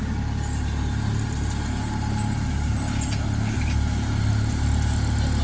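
Diesel-outline miniature railway locomotive running steadily with a low engine hum as it pulls its train closer, growing gradually louder.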